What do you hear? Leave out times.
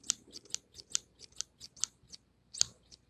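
Scissors snipping over and over.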